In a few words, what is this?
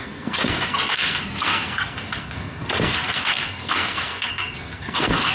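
trampoline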